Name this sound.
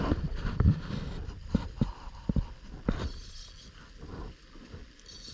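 wind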